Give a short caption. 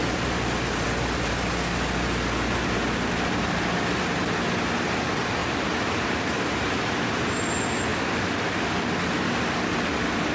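Tunnel car wash at work: spinning cloth wraparound brushes scrubbing a car under spraying water, a loud, steady rush of water and cloth with a low steady hum underneath.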